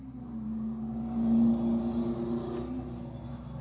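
A Ford Mustang driving past on the road, its engine drone swelling to a peak about two seconds in and then fading away.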